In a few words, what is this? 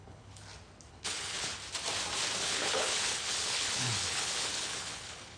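plastic bag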